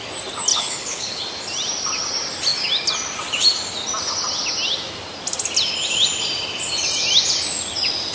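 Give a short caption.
A chorus of small birds, with many short high chirps sliding down in pitch and buzzy trills overlapping throughout.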